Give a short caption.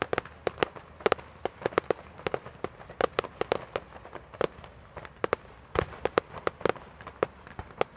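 Fireworks display.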